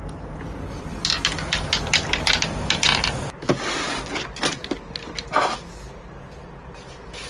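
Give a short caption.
Papers and small objects being handled on a desk: rustling paper with a quick run of clicks and light knocks as things are picked up and set down.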